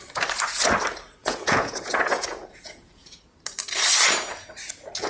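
A sheet of paper rustling as it is handled, then a knife freshly sharpened on a brick slicing through the paper about four seconds in, testing the edge. The slicing is the loudest and crispest burst.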